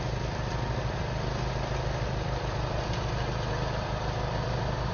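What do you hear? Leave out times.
Engine of a DAKR walk-behind single-axle tractor running steadily under load while its front-mounted mower cuts tall grass.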